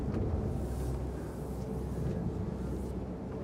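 Steady low drone inside a Princess F65 flybridge motor yacht under way: its twin MAN V8 diesels and hull noise, heard through the accommodation.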